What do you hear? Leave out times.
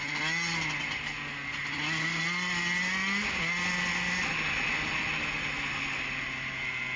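2008 Yamaha YZ125's two-stroke single-cylinder engine pulling the bike along.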